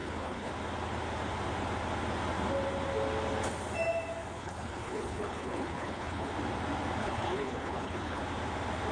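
KiHa 200 series diesel railcar standing at the platform with its engine idling: a steady low hum, with a short hiss lasting about two seconds that comes in about three and a half seconds in.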